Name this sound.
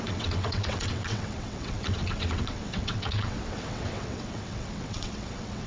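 computer keyboard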